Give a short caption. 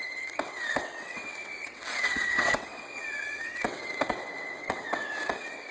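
Aerial fireworks display.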